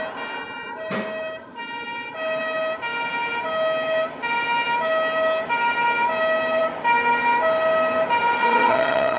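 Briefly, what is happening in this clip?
Two-tone German emergency siren (Martinshorn) on a fire-service equipment truck, alternating high and low notes steadily.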